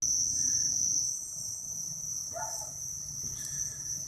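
A steady, high-pitched chorus of crickets chirring without a break.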